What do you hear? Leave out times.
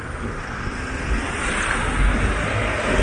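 Street noise with vehicle traffic.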